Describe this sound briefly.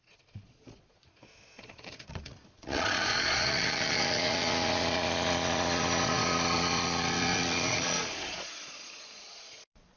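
Scattered knocks and clicks.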